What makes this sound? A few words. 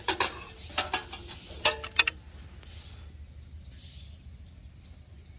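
toaster oven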